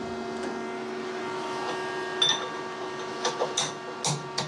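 Old CNC milling machine standing idle with its drives powered, giving a steady hum of several fixed pitches. A few light clicks and knocks from handling come through, mostly in the second half.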